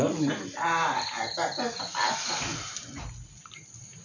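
Low talking in the first half, with a faint steady high-pitched chirping of crickets in the background that carries through the quieter second half.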